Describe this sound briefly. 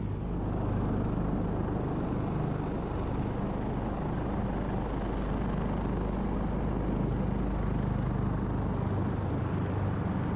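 Rescue helicopter's rotor and turbine running steadily, a continuous loud drone with a low, even beat.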